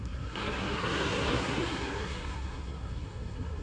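Small waves washing up onto a sandy beach, one wash swelling about half a second in and slowly easing off, over a low rumble of wind on the microphone.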